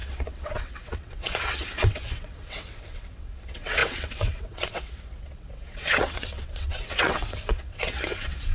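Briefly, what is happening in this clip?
Photos, cards and their paper and plastic packaging being handled: irregular rustles, slides and light taps, with low handling bumps.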